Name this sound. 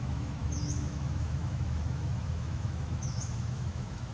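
bird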